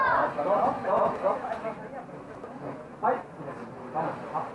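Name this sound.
voice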